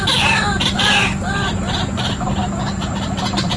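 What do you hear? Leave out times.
White-breasted waterhen calls: quickly repeated croaking notes in short bouts.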